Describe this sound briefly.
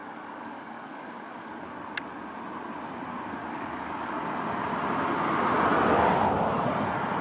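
A road vehicle passing by.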